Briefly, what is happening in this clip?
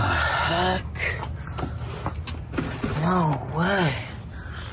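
Cardboard boxes and stored clutter being shifted and rummaged through: scattered knocks, thumps and scrapes over a steady low hum.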